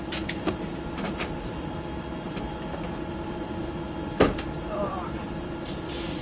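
Steady hum of the space station module's ventilation fans, with a few faint ticks and one sharp tap about four and a half seconds in.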